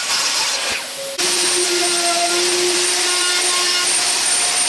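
Table saw cutting a laminate-faced plywood panel; after a brief drop about a second in, a steady power-tool run with a hiss and a faint hum, as the panel is worked on a router table.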